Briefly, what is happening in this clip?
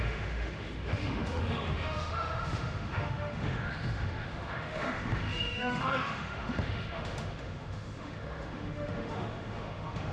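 Dodgeballs being thrown and bouncing, with irregular sharp thuds and smacks throughout, mixed with players shouting across a large echoing hall.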